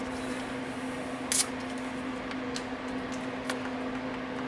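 Small clicks and rustles of wire and plastic crimp connectors being handled, the loudest about one and a half seconds in, over a steady low electrical-sounding hum.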